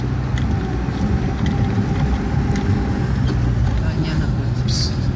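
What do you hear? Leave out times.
Car engine running and tyres rolling over a concrete road, heard from inside the car's cabin: a steady low hum with scattered small clicks and knocks.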